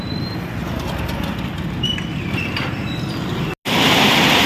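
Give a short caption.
Road traffic rumbling steadily.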